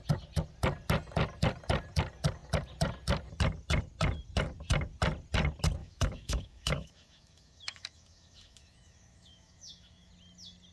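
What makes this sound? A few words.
mortar and pestle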